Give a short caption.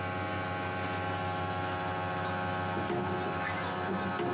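A steady electrical hum.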